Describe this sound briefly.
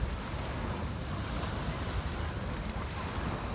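Waves washing on the beach with wind buffeting the microphone, a steady rushing noise.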